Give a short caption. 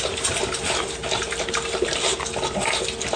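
Dog lapping coconut juice from a stainless steel bowl.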